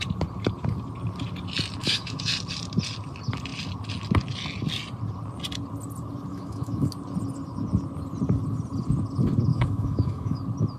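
Small clicks and rattles of 6 mm airsoft BBs being handled and pushed one at a time into a spring airsoft pistol's magazine, with a sharper click about four seconds in and another near the end.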